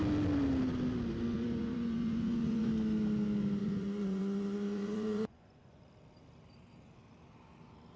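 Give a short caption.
BMW S1000RR's inline-four engine running hard on track, with a steady rush of wind noise.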